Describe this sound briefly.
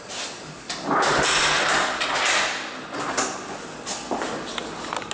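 A door being moved and shut.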